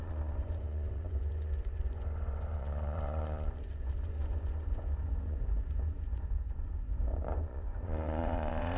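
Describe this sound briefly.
Exhaust of a 2009 Chevy Cobalt SS's turbocharged 2.0-litre four-cylinder, running through a TurboXS RFL exhaust and catless downpipe, heard from outside the moving car.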